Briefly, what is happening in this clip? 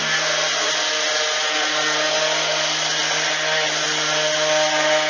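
Electric random orbital sander running steadily as it sands a hardwood seat frame with 80-grit paper, the motor hum shifting a little in pitch as pressure on the pad changes.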